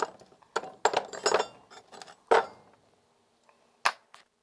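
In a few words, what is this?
hammer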